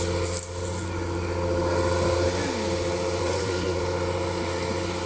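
John Deere 7830 tractor's six-cylinder diesel engine running steadily under load while it pulls a five-shank ripper through dry soil.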